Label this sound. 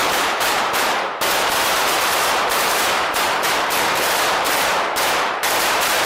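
firecrackers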